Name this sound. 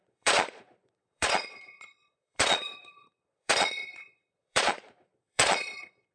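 pistol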